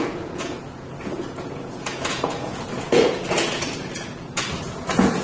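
Handling noise of a charger being worked out of a corner of a cardboard shipping box: rustling and scraping of cardboard and packing, with a few knocks, the loudest just past halfway.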